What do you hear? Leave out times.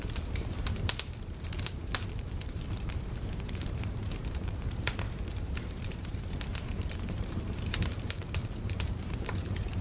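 Wood bonfire burning: frequent, irregular sharp crackles and pops from the burning wood over a steady low rumble.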